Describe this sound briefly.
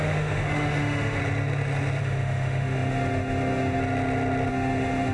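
Suzuki Hayabusa's inline-four engine running at speed under heavy wind rush on the microphone.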